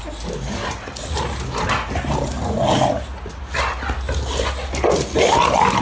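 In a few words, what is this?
dog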